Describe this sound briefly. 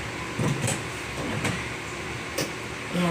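Wheel lock on the swivel caster of a rolling makeup trolley case being worked by hand: a few short, sharp clicks.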